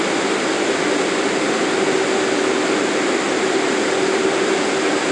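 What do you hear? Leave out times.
Subway train standing at the platform with its doors open, its onboard equipment running in a steady loud hum with one constant drone.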